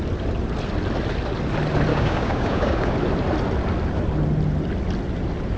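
Wind rushing over the microphone with the sea washing below, a steady noise that cuts off suddenly near the end.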